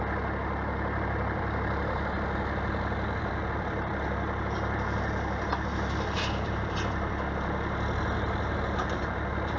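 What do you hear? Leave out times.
Straight-piped Caterpillar 3406 diesel of an International dump truck idling steadily, with a few faint clicks over it.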